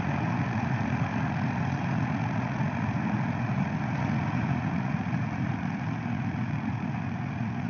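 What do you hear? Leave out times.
Balkar B-525 combine harvester's diesel engine running steadily under load as the machine harvests paddy. The sound grows slightly fainter as the harvester moves away.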